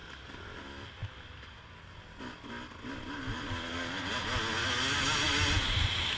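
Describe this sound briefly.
A Suzuki RM250 two-stroke motocross engine, heard from the bike itself, revving hard and backing off as it is ridden around a dirt track.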